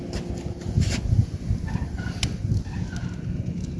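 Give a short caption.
Outdoor background.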